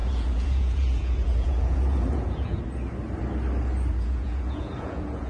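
Jet airliner passing overhead on its landing approach, its engines a low steady rumble that swells about one and a half seconds in and then eases.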